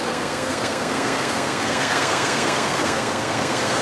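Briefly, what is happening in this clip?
Waves and boat wake washing, with wind buffeting the microphone and the steady drone of a Cabo Express sportfishing boat's engines underneath.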